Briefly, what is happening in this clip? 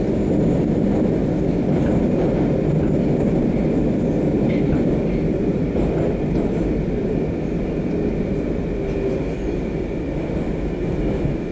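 Inside a 'Moskva' (81-765) metro car running at speed through a tunnel: a steady rumble of wheels on rails with scattered sharp clacks over rail joints.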